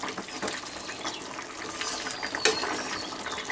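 Potato curry bubbling at a simmer in a steel pot while a steel spatula stirs through it, with small clicks of the spatula and one sharper clink against the pot about two and a half seconds in.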